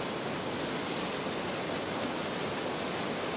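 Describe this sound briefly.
Waterfall rushing steadily, a narrow fall of water plunging into a rock-walled pool, heard as an even, unbroken rushing hiss.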